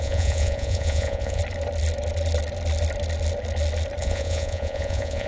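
Mountain bike rolling along a paved lane, heard from a handlebar-mounted camera: a steady low rumble with a constant hum above it.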